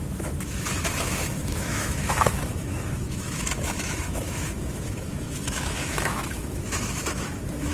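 Water-soaked charcoal sand-cement chunks crumbling in hands under water, with gritty crunching and the small splash and trickle of falling pieces. One louder crack just under two and a half seconds in.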